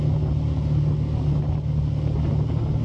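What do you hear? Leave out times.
Vehicle engine running steadily while driving on a dirt road.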